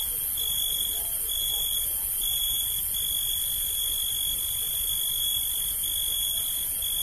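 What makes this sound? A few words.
tone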